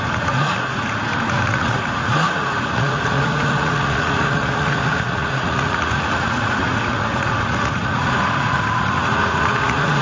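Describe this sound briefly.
Snowmobile engine running along a trail, its pitch dipping and rising again and again with the throttle, over a steady rushing hiss.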